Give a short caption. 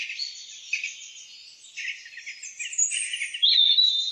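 Songbirds singing in separate high phrases of chirps and trills, with quiet gaps between.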